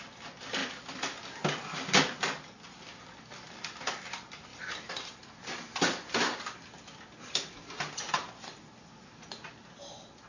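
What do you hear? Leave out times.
Plastic toy foam-dart blasters being handled: irregular sharp plastic clicks and clacks, some in quick clusters, as the blasters are worked and set down on a table.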